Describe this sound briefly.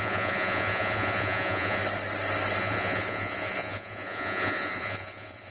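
A few light clicks.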